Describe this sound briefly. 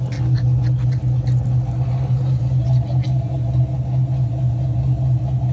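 A loud, steady, low mechanical hum from a running motor, holding one droning pitch with overtones, with faint light clicks over it.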